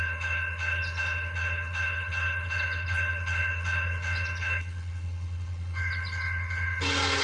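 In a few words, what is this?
crossing bell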